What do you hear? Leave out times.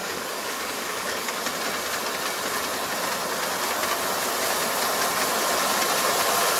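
Kubota ER470 four-row combine harvester's diesel engine and harvesting gear running under load while cutting rice, growing steadily louder as the machine comes closer.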